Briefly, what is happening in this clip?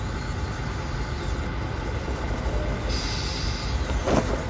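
Radio-controlled Cat D6T model bulldozer driving and pushing snow with its blade.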